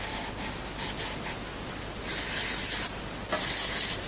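Pencil scratching on paper in short sketching strokes, as arrows are drawn and circles scribbled. The scratching is louder in the second half, in two longer bursts.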